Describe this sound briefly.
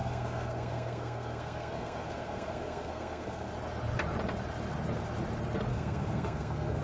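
Single-engine propeller airplane's engine and propeller droning steadily at low power, heard from inside the cabin, on final approach and landing.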